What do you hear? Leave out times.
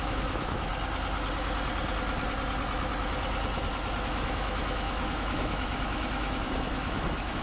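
Caterpillar 3208 V8 diesel engine of a New Holland 1890 forage harvester running steadily on a test run with a newly installed radiator.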